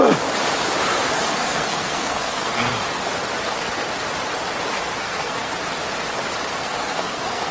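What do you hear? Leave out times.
Steady rushing of a small waterfall pouring into a rock pool.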